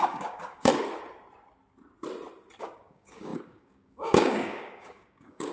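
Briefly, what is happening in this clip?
Tennis balls struck by racquets and bouncing on the court, a quick irregular run of sharp hits, each ringing on briefly.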